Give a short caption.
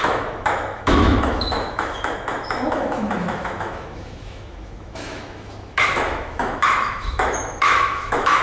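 Table tennis rallies: the ball clicks sharply off the paddles and the table in quick back-and-forth runs of hits, with short pauses between points.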